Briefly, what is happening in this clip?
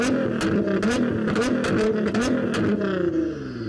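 Nissan GT-R's twin-turbo V6 revving through a valved exhaust.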